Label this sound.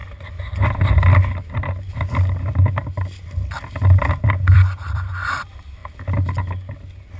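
footsteps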